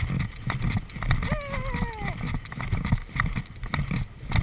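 A horse's hoofbeats on turf at speed: a steady rhythm of low thuds, with clicks from the tack and wind rumbling on the helmet camera. About one and a half seconds in, the rider gives a short drawn-out call that falls in pitch.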